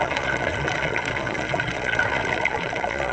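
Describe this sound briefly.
Underwater ambience picked up by a diver's camera: a steady hiss with fine crackling and a faint hum.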